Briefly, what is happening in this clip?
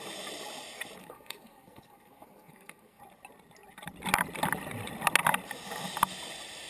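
Scuba diver breathing through a regulator underwater.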